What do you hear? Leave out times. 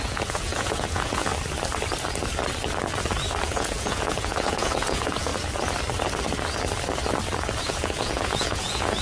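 Spring rain falling, with many close drops tapping irregularly on surfaces.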